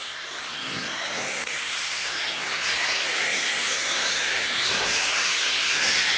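Oxy-acetylene torch with a rosebud tip burning an acetylene-rich, sooty flame: a steady hiss that grows gradually louder. The carbon-rich flame is laying a thin soot coat on aluminum sheet, the first step of annealing it.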